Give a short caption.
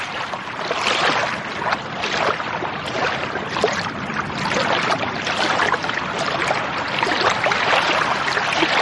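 Lake water washing and splashing against a rocky shore.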